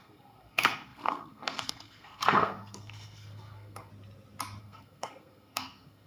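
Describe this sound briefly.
Pages of a thick comic-book collection being turned by hand.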